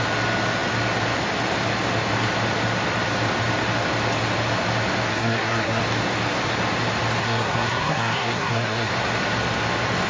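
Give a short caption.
Monti Antonio 180T rotary heat-transfer calender running: a steady mechanical hum with a strong low drone and a faint higher whine now and then.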